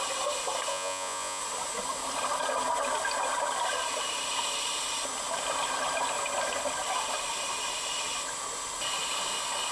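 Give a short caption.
Scuba divers' regulator breathing heard underwater.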